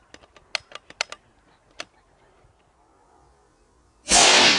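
A few faint clicks, then a single loud rifle shot about four seconds in, its report dying away over a second or so.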